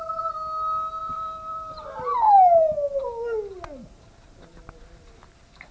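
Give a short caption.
A long animal call.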